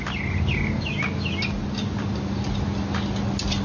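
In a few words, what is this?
bird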